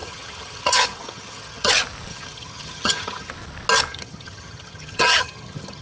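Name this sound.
wok stir-frying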